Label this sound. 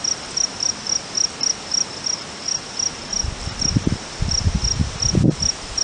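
insect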